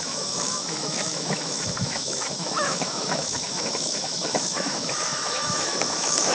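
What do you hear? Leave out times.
A pig chewing sweet potato, with scattered short crunches and clicks, over a steady high-pitched hiss in the background.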